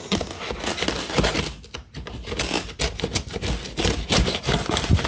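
Packing tape on a cardboard box being cut and torn open with a small metal tool: irregular scraping, scratching and tearing with crinkles of tape and cardboard.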